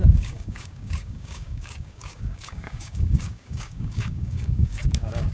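A goat being milked by hand into a plastic bucket: sharp squirts of milk about two to three times a second, over a low, uneven rumble.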